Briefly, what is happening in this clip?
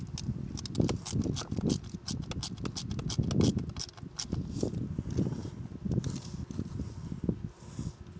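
Hands working a plastic Rain Bird sprinkler valve in its valve box as it is reassembled.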